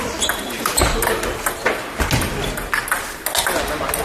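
Table tennis rally: a celluloid-type ping-pong ball struck back and forth, sharp irregular clicks of ball on paddles and table, echoing in a large gym hall. A couple of low thuds sound about a second and two seconds in.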